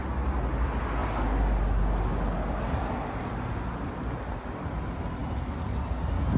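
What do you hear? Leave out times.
Street traffic noise: a vehicle passing, swelling to a low rumble and fading away.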